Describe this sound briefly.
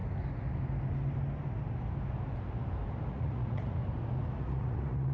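A steady low engine hum over outdoor background noise.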